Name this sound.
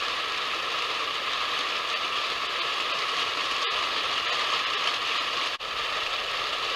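rain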